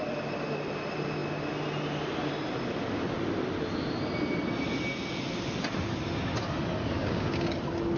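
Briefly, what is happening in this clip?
Warsaw Metro train arriving at the platform.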